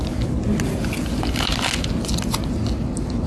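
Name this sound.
plastic packet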